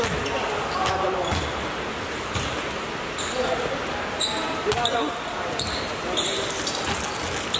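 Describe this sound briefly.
Basketball bouncing and knocking on an indoor court, with players' voices echoing in the hall.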